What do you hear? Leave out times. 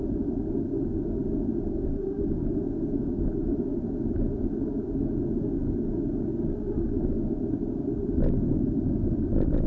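Steady low rumble of wind and road noise on a riding bicycle's camera microphone, muffled with little treble, broken by a few sharp knocks from bumps in the road.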